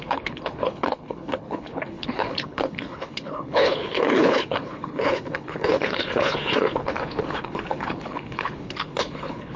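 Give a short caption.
Close-up crunchy chewing of crisp rau tiến vua, a lettuce-family stem vegetable, in rapid crackling crunches.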